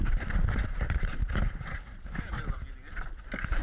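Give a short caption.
Handling noise from an action camera being picked up and moved around on a wooden boat: irregular knocks and bumps over a low rumble of wind on the microphone.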